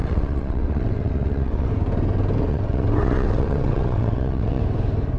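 Yezdi motorcycle's single-cylinder engine running at low speed, a steady low rumble with a brief swell about three seconds in.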